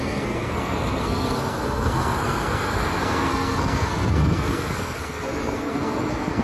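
Bus Éireann Expressway coach pulling away and driving off, its diesel engine running over steady road noise. A vehicle passes close by in the second half, with a louder low rush about four seconds in.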